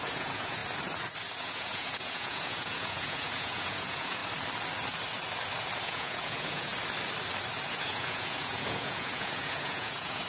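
Balls of semolina batter deep-frying in hot coconut oil, a steady sizzle of bubbling oil. It swells briefly a few times as more batter balls are dropped in.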